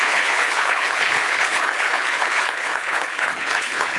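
Audience applauding, a steady dense clatter of many hands clapping.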